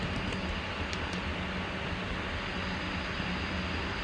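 Steady low hum with about four faint, short clicks of a computer mouse or keys in the first second and a half.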